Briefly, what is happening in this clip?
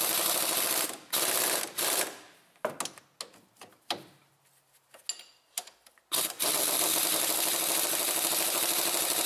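Impact wrench hammering as it runs up the bolts clamping the front strut to the steering knuckle.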